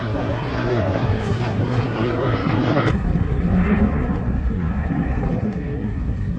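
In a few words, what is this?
engine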